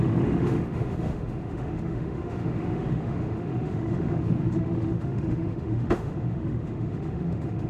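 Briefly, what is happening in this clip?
Cabin noise over the wing of a Boeing 747-400 on final approach and onto the runway: a steady engine drone with rushing air.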